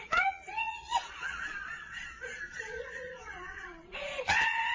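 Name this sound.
human voice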